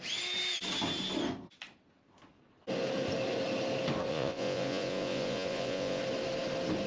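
A cordless drill whirs briefly about half a second in, its pitch rising and then holding. Then a vacuum cleaner switches on and runs steadily, loud, with a constant whine over its rushing noise.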